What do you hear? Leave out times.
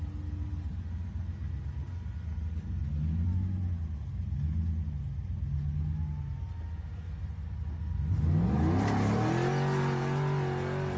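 Off-road 4x4 engine revving in three short rises and falls as it works up a steep rock ledge.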